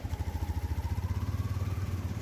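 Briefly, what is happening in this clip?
A small engine running with a fast low throb.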